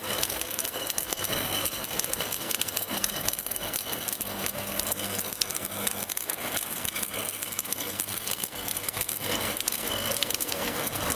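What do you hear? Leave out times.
Welding arc of an automated torch on an oscillating welding head, crackling steadily as it welds a steel beam.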